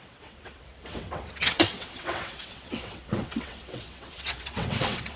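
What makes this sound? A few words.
palm fruit bunches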